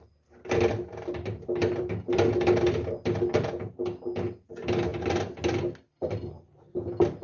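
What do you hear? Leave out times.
Wooden spoon stirring thin flour porridge in a stainless steel pot, scraping against the pot in quick rhythmic strokes that make the metal ring.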